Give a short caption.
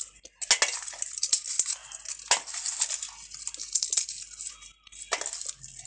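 Roasted jackfruit seeds being shelled by hand: the dry white husks crackle as they are cracked and peeled off, in irregular bursts with sharp clicks. Now and then a peeled seed clinks into an aluminium bowl.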